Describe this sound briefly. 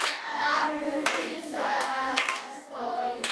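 A group of children singing a hymn together, clapping along.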